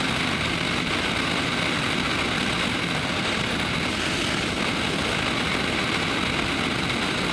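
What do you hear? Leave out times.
Daelim Daystar 125cc motorcycle cruising at a steady speed: a constant engine drone mixed with heavy wind rush over the microphone, with no gear changes or revving.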